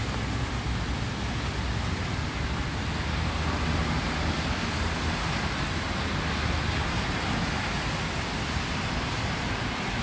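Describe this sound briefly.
Steady rain falling.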